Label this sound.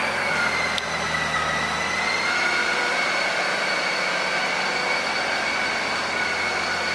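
motorcycle engine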